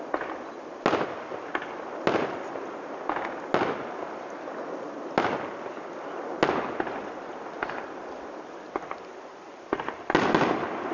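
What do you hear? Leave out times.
Aerial fireworks shells bursting in a display.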